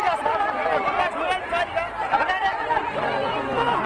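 An agitated crowd of men talking and shouting over one another in a scuffle, many raised voices overlapping with no single voice standing clear.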